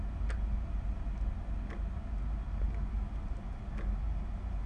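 Steady low rumble with a faint click about every one and a half to two seconds, as the Singer 111W153 walking-foot sewing machine's mechanism is worked by hand.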